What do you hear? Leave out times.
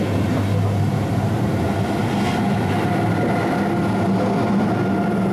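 InterCity train of passenger coaches with an electric locomotive at the rear running through a station at speed: steady rolling noise of steel wheels on rail with a constant low hum.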